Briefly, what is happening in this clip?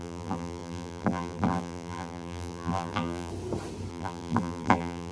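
Wooden spoon stirring sliced mushrooms, onions and a tablespoon of flour in a sizzling nonstick frying pan, with frequent knocks and scrapes of the spoon against the pan over a steady frying hiss.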